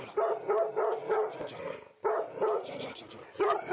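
Bhotiya dog (Himalayan sheepdog) barking in rapid, pitched runs, in an aggressive mood, with a short break about two seconds in.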